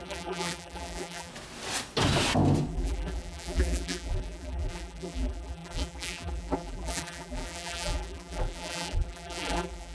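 Things being moved about and set down: scattered clunks and rustles, with two loud thumps about one and a half seconds in.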